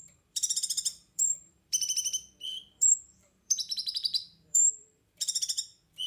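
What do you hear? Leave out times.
A caged male kolibri ninja sunbird (Van Hasselt's sunbird) singing loud and fast.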